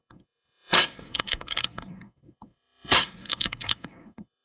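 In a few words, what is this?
air rifle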